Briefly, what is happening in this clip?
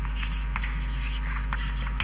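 Handwriting: a series of short, scratchy strokes and small taps at irregular intervals, over a steady low hum.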